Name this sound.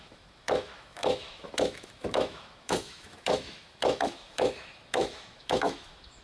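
knife chopping wood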